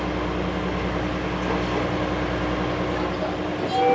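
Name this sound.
train horn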